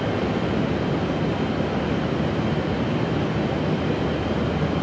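Steady murmur of a ballpark crowd, an even wash of noise with no single sound standing out.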